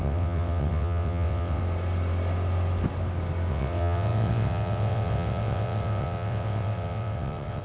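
15 hp outboard motor running under way on a small inflatable boat, with water rushing past the hull. About three and a half seconds in, its pitch rises a little as it picks up speed, then holds steady.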